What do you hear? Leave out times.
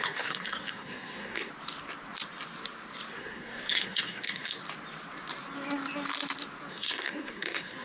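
Someone biting and chewing crunchy food, with sharp, irregular crunches.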